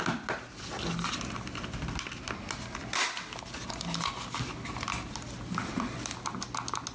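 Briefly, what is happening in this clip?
Scattered light plastic clicks and taps as the top cover of a Yaesu MH-48 hand microphone is fitted back onto its case and pressed into place, with a low steady hum underneath.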